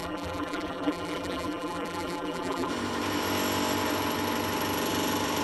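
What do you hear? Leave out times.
Small benchtop metal lathe running, its chuck spinning a metal bar with a steady machine hum.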